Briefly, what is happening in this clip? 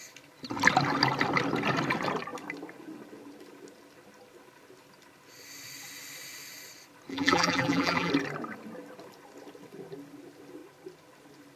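Scuba diver breathing through an open-circuit regulator underwater.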